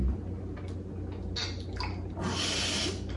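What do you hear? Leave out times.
Soft mouth sounds and breathing from a person eating candy.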